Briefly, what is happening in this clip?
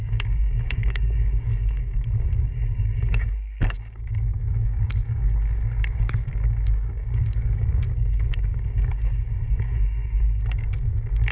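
A mountain bike riding a rough forest trail: a steady low rumble of wind and ground vibration on the mic, with frequent sharp clicks and rattles from the bike over bumps.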